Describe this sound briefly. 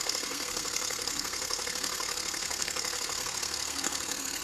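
Model three-cylinder oscillating steam engine running on steam from a small copper boiler: a steady rapid mechanical clatter with a continuous steam hiss.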